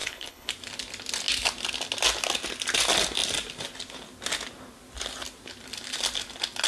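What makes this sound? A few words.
foil wrapper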